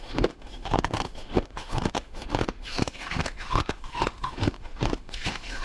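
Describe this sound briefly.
Hard ice crunching and cracking between the teeth as a person bites and chews frosted ice sticks, close to a clip-on microphone, with rapid crackling snaps all through.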